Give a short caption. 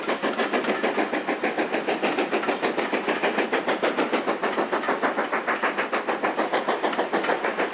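Steam locomotive working a passenger train, its exhaust beating in a fast, steady rhythm without a break.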